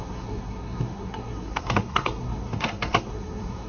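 Typing on a computer keyboard: about nine short keystrokes in quick runs between one and three seconds in.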